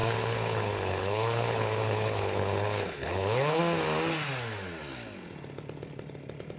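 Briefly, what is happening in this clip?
Two-stroke chainsaw being pull-started: four short pulls on the starter cord.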